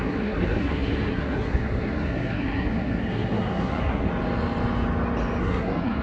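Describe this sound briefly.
A steady mechanical hum, several held tones over a low rumble, unchanging throughout.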